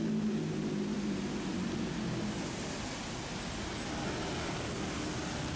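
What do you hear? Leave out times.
Motor traffic driving through standing water on a flooded street.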